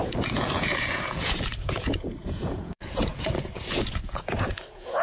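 Stunt scooter rolling on concrete with a low wheel rumble, broken by irregular clacks and knocks as it rides over seams and ramp transitions.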